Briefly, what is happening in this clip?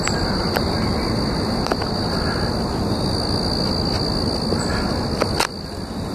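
Steady high-pitched insect trill, typical of crickets, with a few sharp clicks from footsteps or handling.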